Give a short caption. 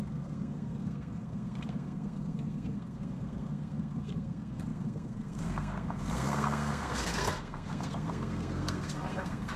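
A car engine revving hard under load, its pitch rising and falling several times, with short bursts of scraping, rushing noise in between.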